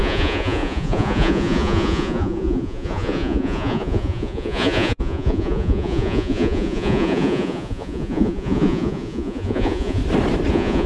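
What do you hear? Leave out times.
Wind buffeting the microphone of a camera worn by a snowboarder at speed, mixed with the board's edges scraping over firm, bumpy snow, coming in surges with the turns.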